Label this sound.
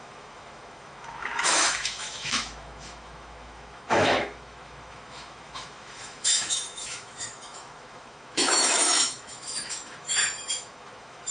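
cupboard door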